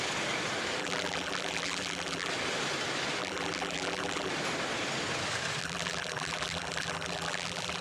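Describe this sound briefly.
URM 700-2 ballast cleaning machine at work on the track: a steady, dense rush of mechanical noise and clatter from the excavating unit, screens and conveyors handling ballast stones. It eases slightly in level late on.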